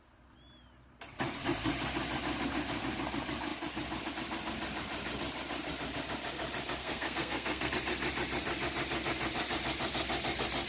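DYFMA pecan tree shaker running and shaking the tree: a loud engine-driven rattle with a fast, even pulse that starts abruptly about one and a half seconds in and stops near the end.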